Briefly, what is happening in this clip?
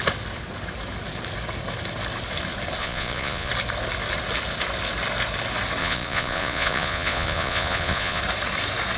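Oase Schaumsprudler foaming fountain jet throwing an aerated column of water that splashes back into the pond: a steady rush of falling water with a low rumble underneath.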